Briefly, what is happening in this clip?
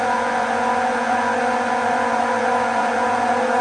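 Rack of industrial refrigeration screw compressors running: a loud, steady drone with several fixed tones.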